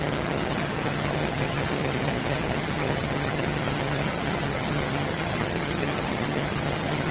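Steady rushing of a mountain valley stream, an even wash of water noise with no breaks.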